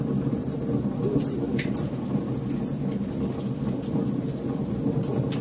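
Logs burning in a fireplace: a steady low rush of flames with scattered sharp crackles and pops, the loudest pop about one and a half seconds in.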